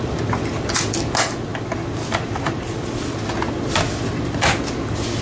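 Plastic clicks and taps as a PiTop laptop case's lid is fitted onto its base and the closed case is handled: several short, sharp clicks, the loudest about four and a half seconds in, over a faint steady hum.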